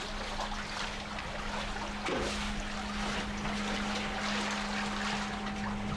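A boat's engine running at a steady drone, a second steady tone joining it about halfway through, over wind and water noise, with a single sharp knock about two seconds in.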